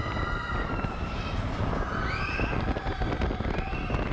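Roller coaster train rumbling and clattering along its track, with wind on the microphone. A few short high squeals rise and fall over it around the middle.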